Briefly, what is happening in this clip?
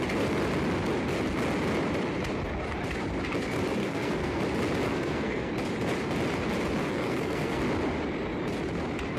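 Fireworks display: a dense, unbroken barrage of bangs and crackling bursts from aerial shells and rising comets, very loud.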